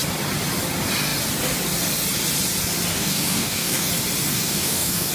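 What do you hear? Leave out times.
DY5M electro-hydraulic closed-die forging hammer working hot steel: a steady loud hissing rush of forge-shop noise.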